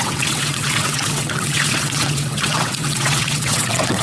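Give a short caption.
Water pouring and splashing, swelling and easing off in stretches, with occasional knocks and a steady low hum underneath.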